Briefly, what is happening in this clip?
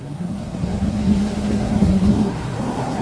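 An off-road 4x4's engine revving.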